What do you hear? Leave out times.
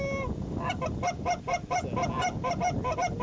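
A flock of geese honking, many calls overlapping in a dense, continuous chorus.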